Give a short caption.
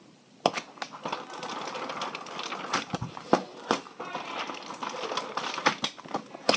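Paper rustling with many irregular sharp clicks and taps from handling a lined notebook.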